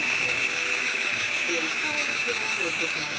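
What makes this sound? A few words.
toy train motor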